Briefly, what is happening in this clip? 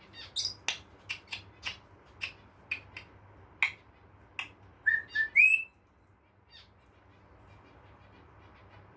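African grey parrot making a string of short whistles, chirps and clicks.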